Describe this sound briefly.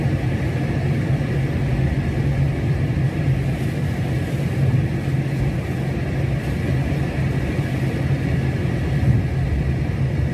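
Steady engine and road rumble of a car driving at an even pace through town streets, heard from inside the cabin.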